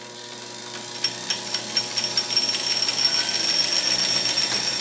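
A DC-motor-driven South Bend lathe speeding up: the spindle and gear train run faster and louder, with a rhythmic ticking that quickens and a high whine that comes in about a second in.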